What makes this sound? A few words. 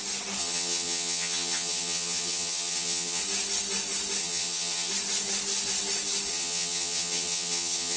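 background hum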